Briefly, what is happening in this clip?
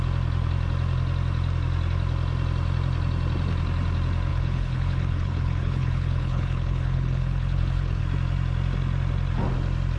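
Honda CBR650R's inline-four engine running steadily at low revs.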